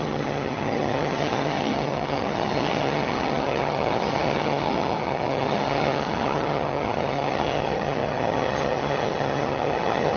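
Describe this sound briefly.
JR Freight EF66 electric locomotive hauling a long container freight train through the station at speed.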